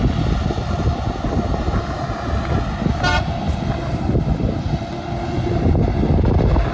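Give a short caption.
Heavy wind buffeting on the microphone over the distant, steady running of a Claas Jaguar 960 forage harvester chopping maize.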